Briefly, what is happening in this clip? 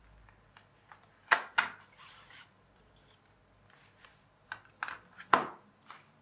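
Stiff plastic jigsaw-style toy track pieces being handled on a table, slid together and pressed into place: clusters of sharp clicks and taps with quiet pauses between.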